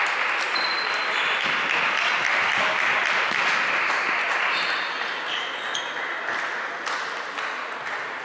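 Table tennis ball clicking against bats and table in a quick rally, many sharp clicks in irregular succession over a steady background din from other games in the hall.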